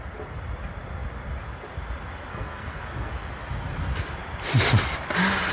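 A pause in a man's talk filled by a low, steady background rumble, with a short rush of noise about four and a half seconds in and a brief voice sound as the talk resumes.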